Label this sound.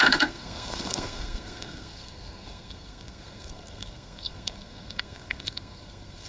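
clicks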